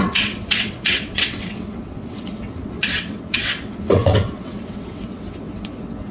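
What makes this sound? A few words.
vegetable peeler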